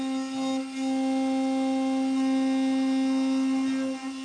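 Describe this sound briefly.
CNC spindle whining at a steady pitch as a straight flank cutter mills a Delrin (acetal) gear blank.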